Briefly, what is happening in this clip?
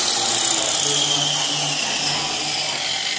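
Electric angle grinder with a sanding disc spinning down after the trigger is released, its whine falling slowly in pitch as it fades.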